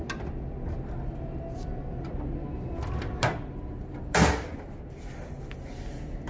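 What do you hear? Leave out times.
Lower cover panels of a checkout conveyor counter being unfastened and taken off: scattered small clicks and knocks.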